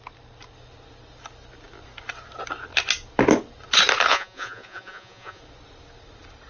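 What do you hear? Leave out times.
Hard plastic clicks of a Palm VIIx handheld being handled and its back battery compartment worked.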